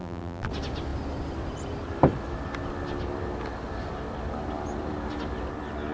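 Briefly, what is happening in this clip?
Outdoor ambience of insects buzzing steadily.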